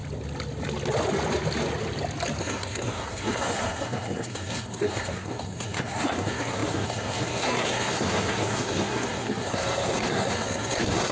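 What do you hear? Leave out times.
Rushing, bubbling water noise with a faint steady low hum in the first part.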